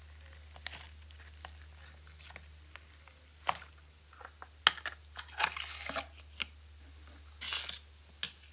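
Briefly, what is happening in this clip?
Hands poking, squeezing and stretching slime, giving scattered sticky clicks and small pops.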